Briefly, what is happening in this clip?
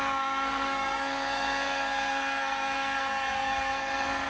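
Radio-controlled Robbe Ecureuil model helicopter in flight, its small glow engine and rotors giving a steady high-pitched buzz whose pitch shifts slightly a couple of times.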